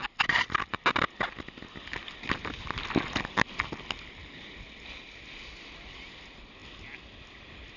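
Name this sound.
ocean waves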